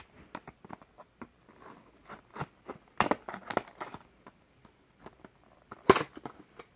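Clear plastic blister packaging of a diecast car crinkling and clicking as it is handled and opened, with two louder sharp snaps, about three seconds in and about six seconds in.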